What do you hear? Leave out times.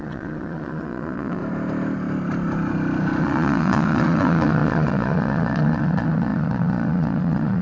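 Motorcycle engines running and pulling away on gravel.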